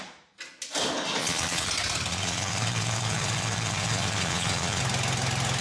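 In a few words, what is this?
tractor engine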